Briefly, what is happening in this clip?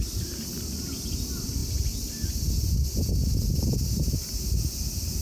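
Steady high-pitched drone of summer insects.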